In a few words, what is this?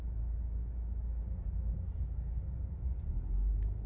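car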